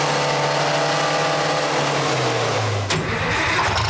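The tracked rig's four-cylinder engine running steadily, its speed dropping about two seconds in. There is a sharp click about three seconds in, after which the engine runs lower and less evenly.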